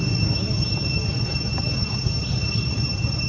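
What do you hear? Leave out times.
A steady high-pitched whine held on one pitch without a break, over a low rumbling background noise.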